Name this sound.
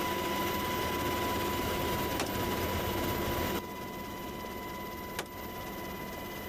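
rifle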